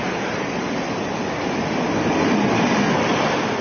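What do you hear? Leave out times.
Coaches of an express train rushing past at high speed: a steady roar of wheels on rail and air, swelling and easing a few times.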